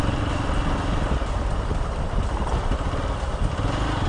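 Motorcycle engine running steadily at about 30 km/h, with wind and road noise on the microphone; a faint steady hum in it fades out about a second in.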